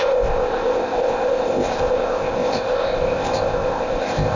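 Bridgeport milling machine spindle running with a steady hum, a drill bit turning in its chuck, with a click just after the start and a few faint light ticks later on.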